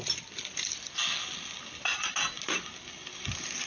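A metal ladle clinking against an aluminium kadhai as a curry is stirred: a few separate sharp clinks over the first three seconds, then quieter.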